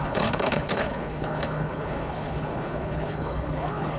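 A quick flurry of rustling and knocking in the first second, as a person climbs out of a Citroën 2CV through its open door, then only a steady low hum.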